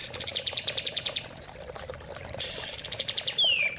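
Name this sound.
songbird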